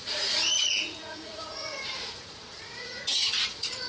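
A serving spoon scraping and clanking against a metal kadai as the cooked chickpea curry is scooped into a bowl. There is a squealing scrape in the first second and a sharp clatter a little past three seconds in.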